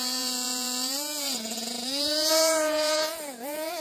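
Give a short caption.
Small nitro two-stroke engine of a 1/8-scale RC buggy running, its pitch rising and falling again and again as the throttle is worked.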